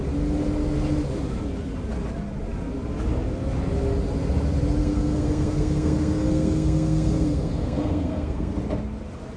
Giudecca, Venezia - linea 2 redentore->palanca
venezia, linea 2 redentore->palanca